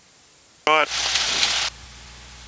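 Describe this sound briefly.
Cessna 172's piston engine idling steadily during a magneto check before shutdown, heard faintly through the headset intercom.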